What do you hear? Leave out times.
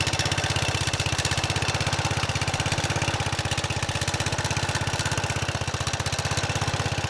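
Cub Cadet 123 garden tractor's single-cylinder Kohler engine idling steadily.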